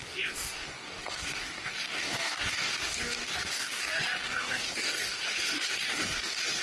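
Water splashing from a child swimming front crawl close by: arm strokes and kicking feet churning the surface. It grows denser and louder from about two seconds in. Faint voices sound underneath.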